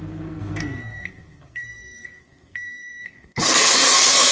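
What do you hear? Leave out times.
Midea microwave oven: a button beep.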